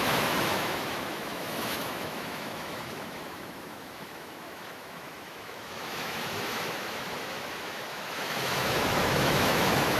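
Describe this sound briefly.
Small sea waves breaking and washing over rocks along the shore.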